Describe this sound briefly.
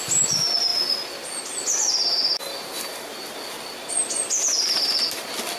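A songbird singing three short phrases, each a couple of high notes running into a fast, slightly falling trill, over quiet woodland background with a faint steady high tone.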